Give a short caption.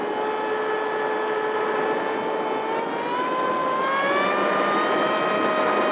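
Wind rushing past the onboard camera.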